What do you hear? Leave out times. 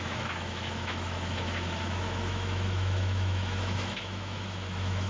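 Diesel engine of an XDCY underground scooptram (load-haul-dump loader) running steadily.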